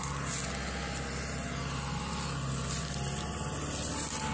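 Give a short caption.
Kubota tractor's diesel engine running steadily under heavy load as it pulls a trailer piled with sugarcane, with a few scattered crackles over it.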